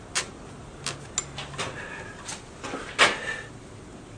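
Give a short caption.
Hands handling wiring and plastic connectors around a throttle body: scattered sharp clicks and short scrapes.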